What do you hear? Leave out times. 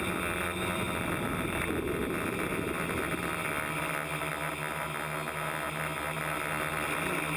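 A multirotor's brushless motors and propellers whining, their pitch rising and falling with throttle changes, mixed with wind rushing over the onboard camera's microphone.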